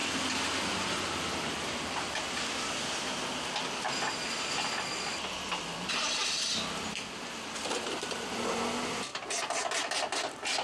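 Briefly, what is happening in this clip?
Knocks, clicks and handling noises as a Mercedes-Benz front bumper is pushed and fitted back into place by hand, over steady background noise.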